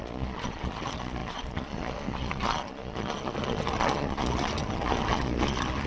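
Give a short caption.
Scott Spark 960 full-suspension 29er mountain bike riding fast over a dirt and stone trail: tyres crunching on the ground with frequent knocks and rattles as the bike hits stones, over a steady rush of wind on the microphone.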